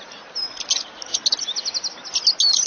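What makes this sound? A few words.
bird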